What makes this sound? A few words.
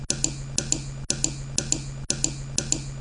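ticking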